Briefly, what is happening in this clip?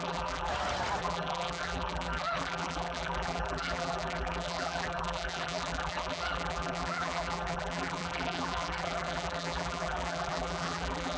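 A flock of snow geese calling, a dense chorus of many overlapping honks that never lets up.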